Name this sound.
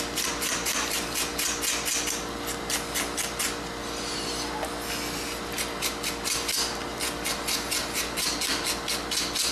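knife scraping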